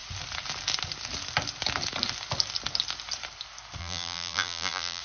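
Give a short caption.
Sliced garlic sizzling in olive oil in a nonstick wok, stirred and scraped with a wooden spatula that makes frequent small clicks.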